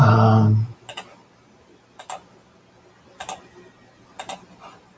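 Computer mouse clicking: four or five sharp click pairs, each a button press and release, spaced about a second apart. Just before them a man gives a short hummed 'hmm'.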